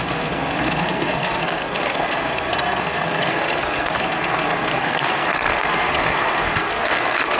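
Steady outdoor background noise with a low rumble, with a few short, sharp sounds near the middle and again toward the end.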